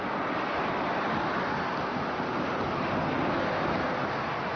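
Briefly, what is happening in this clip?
Wind and road noise from riding a bicycle along a road, with a heavy truck with a flatbed trailer overtaking.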